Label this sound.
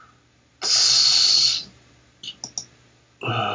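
sigh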